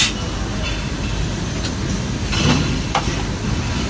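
Automated assembly machine at work over a steady factory din: a short, loud hiss at the start, then one sharp metallic click about three seconds in.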